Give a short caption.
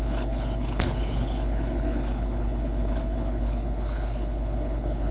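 Domestic cat purring steadily while being petted, a low continuous rumble.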